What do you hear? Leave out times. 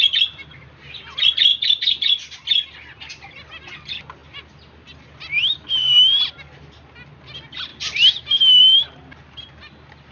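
Zebra finches chattering in quick clicky bursts.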